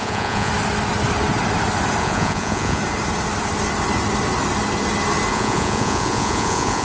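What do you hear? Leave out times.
Case IH combine harvesting soybeans: the engine and threshing machinery running steadily under load.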